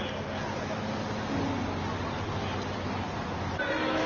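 Steady city street noise: traffic with indistinct voices in the background.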